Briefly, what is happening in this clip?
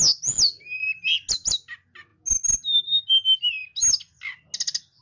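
Male hill blue flycatcher (sulingan gunung) singing loudly: fast runs of clear whistled notes that slide up and down in pitch, in phrases separated by short pauses.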